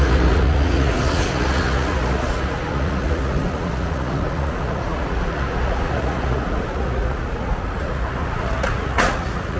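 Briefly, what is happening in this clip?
City street traffic: a steady wash of road noise.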